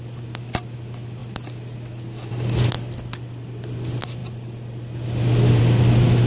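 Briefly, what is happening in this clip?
Handling noise of a phone camera being positioned and set down: scattered clicks and knocks.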